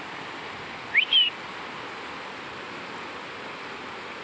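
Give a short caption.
Steady rush of a fast, muddy river running through boulder rapids.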